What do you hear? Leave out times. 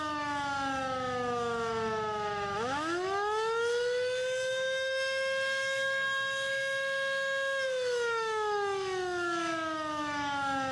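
Federal Signal Model 2 outdoor warning siren sounding its attack signal.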